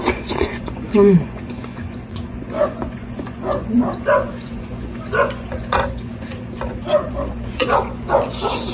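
Close-up chewing and wet mouth smacking of people eating soup and bread, in quick repeated bursts, with a few sharp clicks of metal spoons against glass bowls. A short hummed "mm" of enjoyment comes about a second in.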